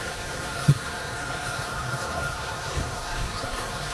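Steady drone of insects, several even high tones held throughout, with faint rubbing as a towel wipes down pistol parts and a brief low knock about a second in.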